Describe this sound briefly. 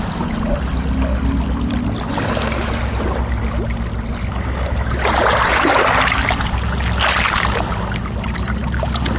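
Underwater ambience.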